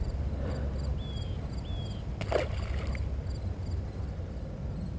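Crickets chirping steadily, about three chirps a second, with two short falling whistles a second or two in and a brief rushing sound about two seconds in.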